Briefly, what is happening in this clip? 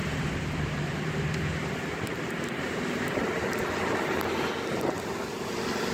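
Steady rush of heavy rain and wind, with a vehicle's engine drone underneath that shifts a little in pitch now and then.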